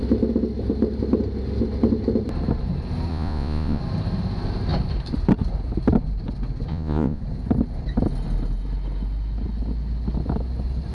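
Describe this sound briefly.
Kaiser Jeep M715 military truck on the move, its inline-six engine running steadily under load.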